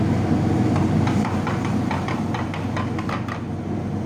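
Steady rushing drone of a gas burner flame under a pan of simmering curry, with a run of short crackles and pops from the bubbling gravy in the middle.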